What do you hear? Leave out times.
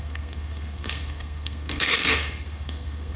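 Plastic chopsticks clicking and tapping against a glass bowl while clear slime with glitter and sequins is stirred.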